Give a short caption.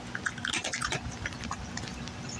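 A cat crunching dry kibble.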